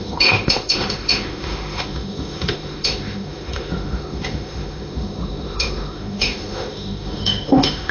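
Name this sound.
handling noise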